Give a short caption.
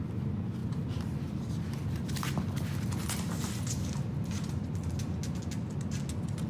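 Scattered clicks and scuffs of a corgi puppy's claws and a tennis ball on a hard laminate floor, over a steady low room hum.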